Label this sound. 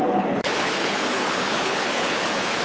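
noise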